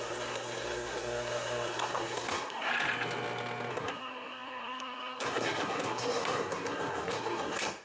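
Jura Capresso Impressa F9 super-automatic espresso machine running as it pulls a strong espresso shot. Its pump hums steadily, shifts to a different pitch about four seconds in, and gives several sharp clicks, with a brief dropout near the end.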